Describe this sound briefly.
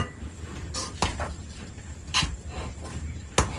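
Metal spoon and fork clinking and scraping against a copper saucepan while scooping mashed potato: a handful of faint, sharp clicks spread out.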